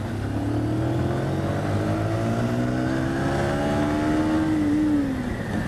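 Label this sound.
motorcycle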